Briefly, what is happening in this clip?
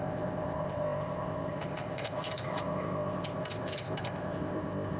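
A steady machine hum with a low drone and a few fixed higher tones, unchanging throughout.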